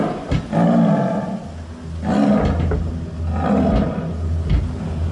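Caged Asiatic lioness snarling and roaring in about four harsh bursts, a second or so apart.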